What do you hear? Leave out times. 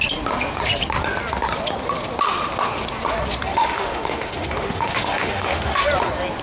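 Scattered sharp pops of pickleball paddles hitting plastic balls on several courts at once, over background voices of players and onlookers talking.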